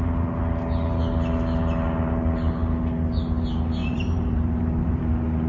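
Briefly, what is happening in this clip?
Steady, low engine drone.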